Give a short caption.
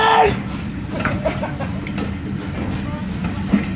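A heavy train of passenger coaches rolling slowly past, with a steady low rumble and wheels clicking over the rail joints.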